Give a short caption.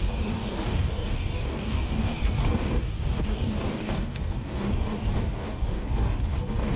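Steel hardtail mountain bike ridden along a dirt singletrack: wind rumble on the GoPro's microphone over tyre noise and the bike rattling across bumps, with the Hope Pro 4 rear hub's freehub ticking when coasting.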